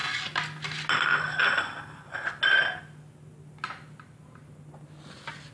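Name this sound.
plates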